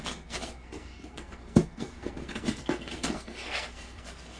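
Small cardboard box being handled and its flaps pulled open: irregular rustling and scraping of cardboard, with one sharp click about two seconds in.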